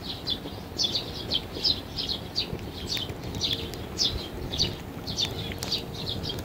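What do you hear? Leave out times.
Small birds chirping.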